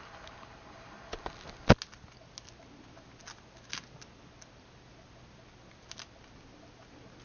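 Cockatiel biting and crunching a pretzel stick with its beak: scattered sharp cracks and clicks, the loudest about one and a half seconds in.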